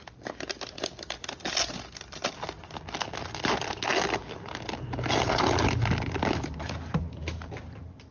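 Plastic cellophane wrapper of a Panini Prizm basketball cello pack crinkling and tearing open by hand, in a run of crackles with louder bursts, the loudest tear about five and a half to six seconds in, then fading out.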